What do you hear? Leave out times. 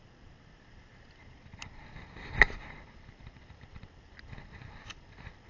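Fishing gear handled in a small boat.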